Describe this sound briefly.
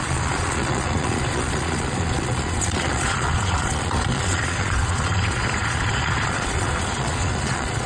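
Enoki mushrooms and meat sizzling steadily in a non-stick frying pan while being stirred, with several sharp knocks of the spatula against the pan.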